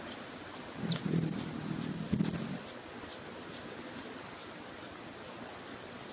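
Hummingbirds whirring in close to a feeder: from about half a second in, for two seconds, a low wing hum with a high, cricket-like metallic trill, the wing trill of male broad-tailed hummingbirds, and a couple of sharp chips. A faint, steady high trill goes on after.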